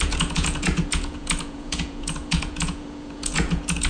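Computer keyboard typing: a quick, irregular run of keystrokes, with a brief pause a little before the end and then more keys.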